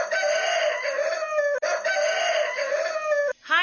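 A rooster crowing cock-a-doodle-doo twice in a row, each crow long and drawn out at about a second and a half.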